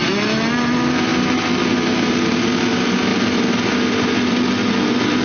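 A whole start line of motocross bikes revving together, their engines rising in pitch about half a second in and then held steady at high revs in a dense, many-engine drone, as riders wait for the start gate to drop.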